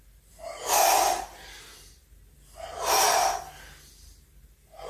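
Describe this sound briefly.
A man breathing hard through a kettlebell squat set.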